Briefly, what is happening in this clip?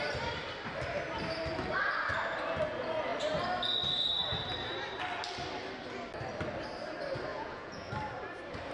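Basketball bouncing on a hardwood gym floor during a youth game, under indistinct voices of players and spectators in an echoing gym.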